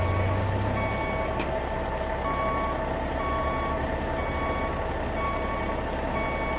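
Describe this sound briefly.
Heavy truck engine sound revving in low, rising surges.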